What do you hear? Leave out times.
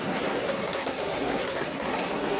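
Freight train of railway tank wagons rolling past, a steady rumble of steel wheels on rail with clickety-clack over the rail joints.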